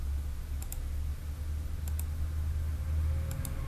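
Computer mouse clicking three times, each click a quick double tick, about a second apart, as the on-screen view button is toggled. A low steady hum runs underneath.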